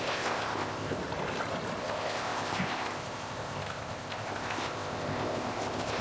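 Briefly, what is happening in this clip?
Small ocean waves washing up the beach and drawing back.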